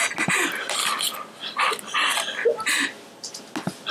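Short, breathy bursts of a person's voice, broken up and muffled, with two sharp clicks near the end.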